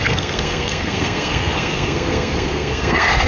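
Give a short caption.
Steady low rumble of wind on the microphone.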